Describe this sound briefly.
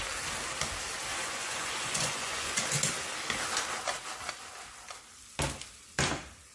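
Water spinach and minced garlic sizzling in a hot pan as they are stir-fried and tossed.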